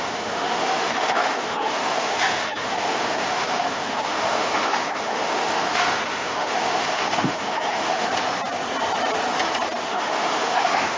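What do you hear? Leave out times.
Indoor rowing machine in use: its air-resistance fan flywheel gives a steady whooshing hiss.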